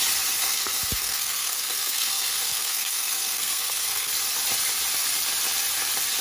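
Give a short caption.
Thin marinated chicken escalopes frying in hot oil in a stainless steel sauté pan: a steady sizzle.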